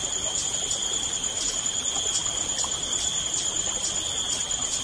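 Steady, high-pitched chorus of insects shrilling in the rainforest, with faint pulses repeating a few times a second.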